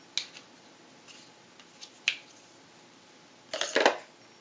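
Plastic marker barrels clicking and clattering against each other and the plastic organizer as markers are handled. There is a light click about half a second in, another a little after two seconds, and a louder cluster of clicks near four seconds in as a marker goes into a slot.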